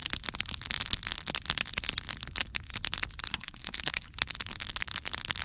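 Log campfire crackling, with many irregular sharp snaps.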